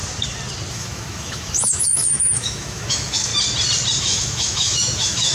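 A baby long-tailed macaque gives a high-pitched squeal about one and a half seconds in, sweeping up and wavering, the cry of an infant calling for its mother. A quick run of short, high chirps follows, over a steady low rumble.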